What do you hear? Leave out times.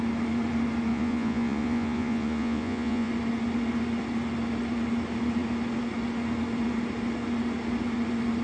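Countertop blender switched on, blending a thick mixture of cream and sweetened condensed milk.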